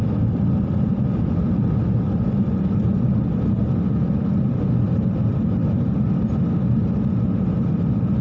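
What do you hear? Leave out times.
Jet airliner heard from inside the cabin as it rolls down the runway after touchdown.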